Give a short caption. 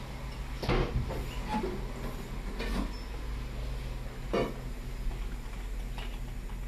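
Irregular knocks and clicks, some with a dull thump, over a low steady hum.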